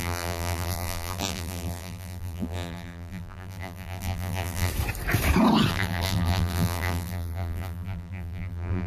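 Jack Russell terriers panting hard during rough play, with one short, louder dog vocalisation about five and a half seconds in.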